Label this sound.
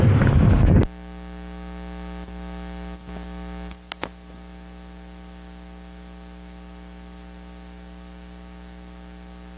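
electrical hum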